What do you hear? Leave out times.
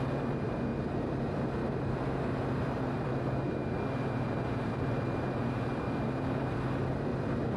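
Phoenix 2000 RC motor glider in flight, heard from on the airframe: its electric motor and propeller running at a steady throttle with a faint high whine over a low drone, mixed with airflow rushing past.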